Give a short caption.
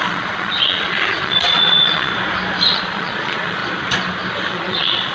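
Hand hammer blows.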